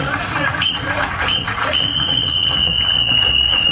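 A high, steady signal tone marking the end of a timed round: two short blips about a second in, then a held note of about two seconds that cuts off suddenly, over crowd noise and talk.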